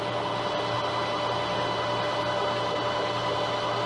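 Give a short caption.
Metal lathe running steadily, several fixed tones over a hiss, turning a steel pipe into a homemade M42×1.5 threading die that is cutting a thread on it.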